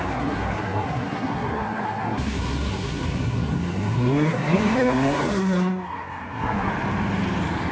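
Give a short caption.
City street traffic, with car and truck engines running and passing.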